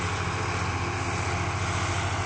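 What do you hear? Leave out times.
Old John Deere tractor engines running steadily under load while a Papec one-row forage chopper cuts standing corn and blows chopped silage into a wagon alongside.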